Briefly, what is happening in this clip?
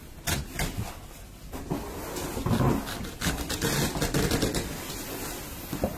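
Drawstring cord pulled through the metal eyelets of a fabric shopping-trolley bag to cinch its top shut.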